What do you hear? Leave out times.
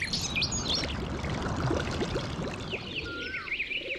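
Many birds chirping and calling together, with a short rising-and-falling whistle repeated several times.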